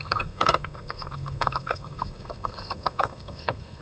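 Irregular plastic clicks, knocks and rattles from the cabin air filter housing being worked loose by hand, with a sharp knock about half a second in and a scatter of smaller ticks after.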